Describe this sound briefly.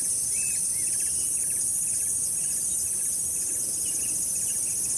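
A steady, high-pitched chorus of insects shrilling in the forest, with a fast pulsing trill on top and short repeated chirps at a lower pitch.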